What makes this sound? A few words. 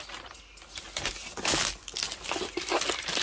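plastic bag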